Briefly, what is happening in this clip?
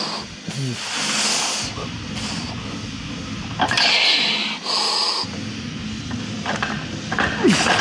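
Sharp, hissing breaths of a powerlifter bracing for a heavy deadlift, several in a row.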